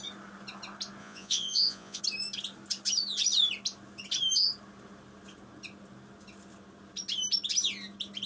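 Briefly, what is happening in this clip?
A small flock of caged European goldfinches twittering, with quick, overlapping chirps.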